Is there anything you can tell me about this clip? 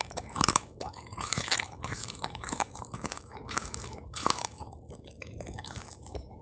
Sound effects > Other
Gross horror eating sounds
The second sampling of me chewing up chicken bone, chicken cartilage, and chicken meat. Got the resources from the Foodlion deli. The first sampling was a total fluke, so I uploaded this one instead. You can use it for, like, a big monster eating something. That's what I'm using it for. Enjoy. ... Definitely rinsing out my mouth after this. Recorded with a standard cellphone microphone. A Samsung Galaxy A02S in particular.
Blood, Gore, Gross, Horror